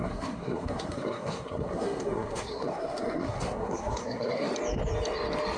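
Trekking-pole tips and shoes tapping on asphalt in a brisk walking rhythm, with a few faint high bird chirps.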